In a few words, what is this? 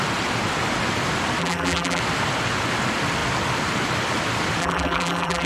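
stream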